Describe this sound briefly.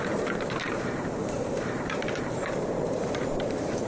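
Antlers of two red deer stags clacking and knocking together as they fight, in irregular sharp clicks.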